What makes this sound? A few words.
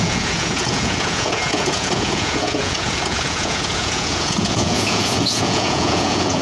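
dump truck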